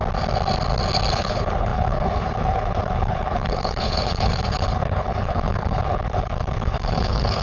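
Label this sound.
snoring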